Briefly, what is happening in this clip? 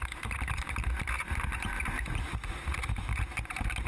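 ATV engine being ridden, revving up in short rising surges again and again, over a constant low rumble.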